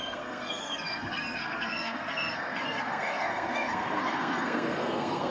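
A bird calling: a couple of held whistled notes, then a swooping note and a quick run of short rising-and-falling notes at about three a second that stops a little after the middle, over a steady background rush.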